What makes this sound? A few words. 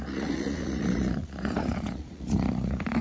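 cat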